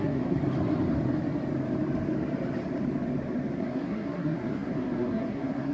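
Range hood's twin blower fans running on high, a steady whir with a low hum. The hood draws far less power than two full-speed motors should, and the owner believes both motors are not running fully.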